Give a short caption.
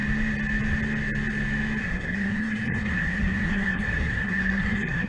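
Evinrude 150 V6 two-stroke outboard running at speed close up, with the rush of the wake and spray.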